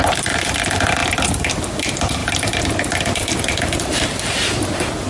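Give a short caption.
Roast chicken pan juices poured from a glass baking dish through a wire-mesh strainer into a jug.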